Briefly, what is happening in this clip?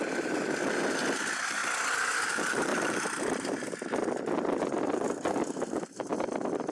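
Small engine of a child's mini motocross bike running as it rides off over rough ground.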